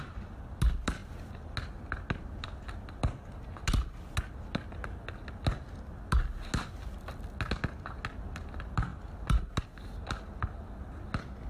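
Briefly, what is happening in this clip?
A football being kicked and juggled on hard pavement: irregular sharp thumps of foot on ball and ball bouncing on the ground, over a steady background hiss.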